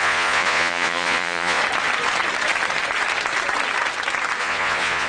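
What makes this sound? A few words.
audience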